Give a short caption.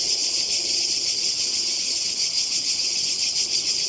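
Cicadas singing together in one steady, high-pitched buzz that never breaks.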